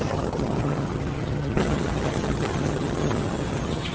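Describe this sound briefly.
Blast wave of the Beirut port ammonium nitrate explosion hitting a phone camera.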